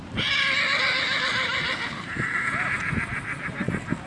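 A horse whinnying, one long high call of about three seconds that steps down in pitch partway and ends in a trembling quaver, over the hoofbeats of a pony cantering on grass.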